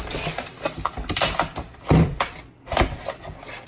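Knife blade scraping and clicking down the inside wall of a plastic tub, prying a cured block of beeswax loose from the plastic, with two louder knocks about two and three seconds in.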